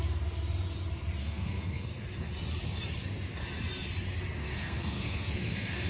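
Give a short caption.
Freight train passing close by.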